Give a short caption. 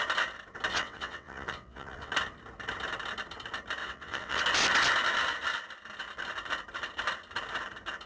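Camera rattling and knocking about loose in a bicycle basket as the bike rides over a rough, wet lane: constant clattering.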